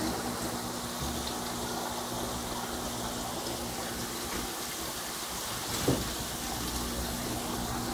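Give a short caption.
Aquarium filter and aeration running.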